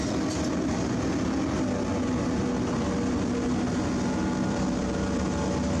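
Komatsu PC210 hydraulic excavator's diesel engine running loud and steady, with a constant low hum and tone and no revving.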